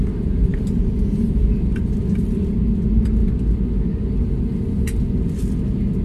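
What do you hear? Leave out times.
Cabin noise of an Airbus A320-family airliner taxiing after landing: a steady low rumble from the engines and wheels, with scattered light clicks and knocks.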